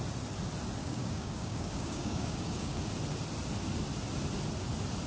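Sol Duc Falls, several channels of whitewater plunging into a narrow rock gorge: a loud, steady rush of falling water.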